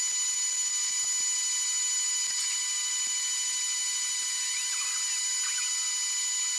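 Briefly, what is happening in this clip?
Table saw running with a steady high-pitched whine, ripping a glued-up jarrah and karri end-grain board into strips.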